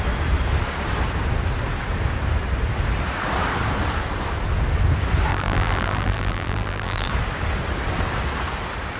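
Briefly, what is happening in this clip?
Outdoor ambience: a steady background hiss with scattered bird chirps.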